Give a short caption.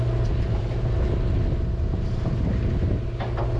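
Steady hum of a fishing boat's engine running, with scattered clicks and knocks on top.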